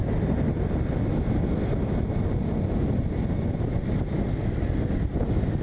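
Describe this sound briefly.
Steady rush of wind on an action camera's microphone aboard a moving Kawasaki Ninja 250R, with the hiss of tyres on a wet road and the bike's engine running underneath.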